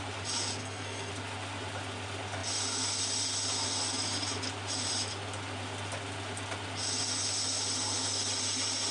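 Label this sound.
lathe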